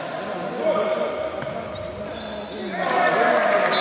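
Volleyball players shouting and calling to each other in an echoing sports hall, with the ball being hit during a rally. The shouting gets louder about three seconds in.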